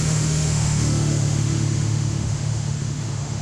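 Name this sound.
vehicle engine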